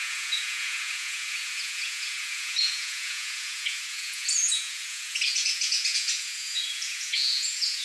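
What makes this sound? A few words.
birds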